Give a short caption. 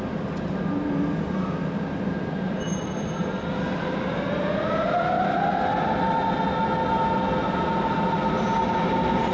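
Train noise throughout. First comes the steady ride noise inside a moving train carriage.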